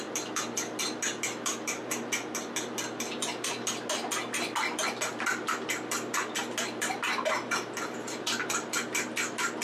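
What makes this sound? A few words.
spoon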